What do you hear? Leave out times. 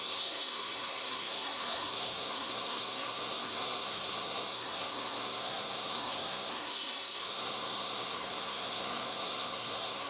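Fryer MC-60 vertical machining center milling a metal block under flood coolant: a steady, loud hiss of coolant spray and cutting, with the spindle's steady whine.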